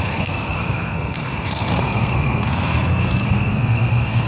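Steady, high-pitched chorus of night insects, with several sharp clicks from handling the rod, reel and a just-landed largemouth bass.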